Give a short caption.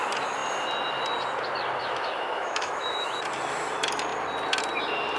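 Footsteps crunching on a gravel road, with birds chirping in short high calls.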